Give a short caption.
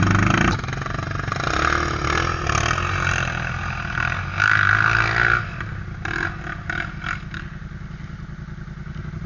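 Polaris Scrambler 850 ATV engine revving up and down in four long swells while riding up a snowy climb.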